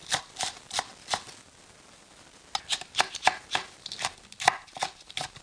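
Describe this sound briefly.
Chef's knife chopping on an end-grain wooden cutting board. It starts with single, spaced cuts through a zucchini.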